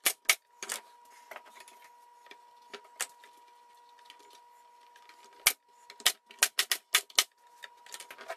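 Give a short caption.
Pneumatic nail gun firing fasteners into a wooden hive cover frame.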